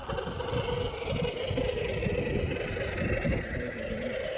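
Electric motor and gear train of a radio-controlled scale crawler truck whining steadily under throttle as it climbs a dirt slope.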